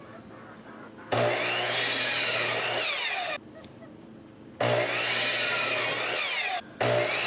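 Ryobi electric miter saw running up and cutting through a wooden board three times, each run about two seconds long, the first starting about a second in. The motor's whine climbs as it spins up and falls away as it winds down after each cut.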